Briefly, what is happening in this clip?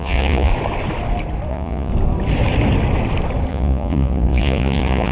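Kayak paddle strokes.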